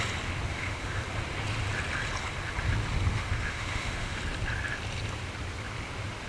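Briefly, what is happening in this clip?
Wind rumbling on a body-mounted action camera's microphone as a kayak is paddled through surf, with water sloshing and splashing against the hull and paddle.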